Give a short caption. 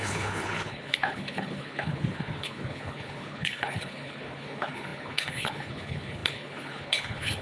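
A spoon scraping and clinking against a ceramic bowl as chopped mango is tipped into a stainless-steel blender jar, with a series of sharp knocks.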